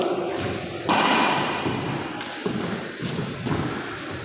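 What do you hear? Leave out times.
Badminton racket strikes on a shuttlecock during a rally: a few sharp cracks.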